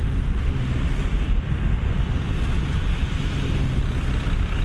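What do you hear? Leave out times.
Dronningborg D1200 combine harvester working in barley, its engine and threshing machinery running with a steady low rumble.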